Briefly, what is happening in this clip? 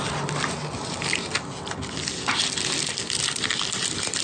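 A dry sheet of nori seaweed crinkling and crackling as it is handled and folded into a hand roll.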